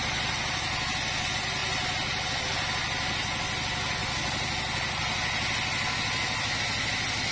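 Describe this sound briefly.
Band sawmill running steadily, its blade ripping lengthwise through a teak log: a continuous, unchanging machine noise with a high whine over a low hum.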